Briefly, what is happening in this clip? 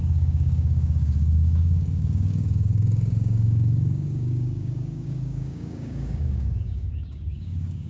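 A motor vehicle's engine rumbling low and steady.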